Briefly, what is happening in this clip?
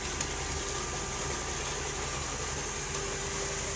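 Diamond T truck's engine idling steadily.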